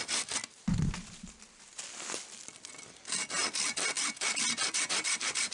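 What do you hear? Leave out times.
A hand pruning saw cutting through a branch in quick, rasping back-and-forth strokes.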